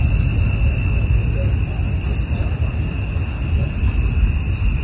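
Night insects chirping: short high chirps about once a second over a steady high drone, with a constant low rumbling noise underneath.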